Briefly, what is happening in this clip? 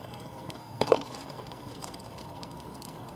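Rainbow lorikeets pecking at seed on a wooden feeder tray: irregular beak taps and clicks on the wood and seeds, a few louder knocks among them.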